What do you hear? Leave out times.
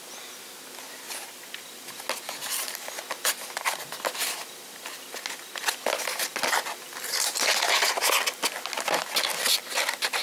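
A cardboard toy box being opened by hand, starting with a few faint clicks and taps. Bursts of scraping, tearing and rustling follow and grow louder.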